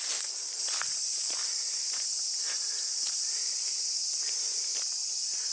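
Footsteps on a paved lane, about two a second, under a steady high-pitched insect chorus from the surrounding brush.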